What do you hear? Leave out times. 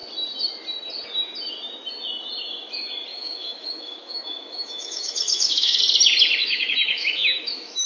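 High-pitched animal calls.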